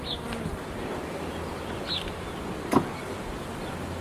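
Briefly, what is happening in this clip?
Honeybees from a mobile apiary's hives buzzing, a steady low hum.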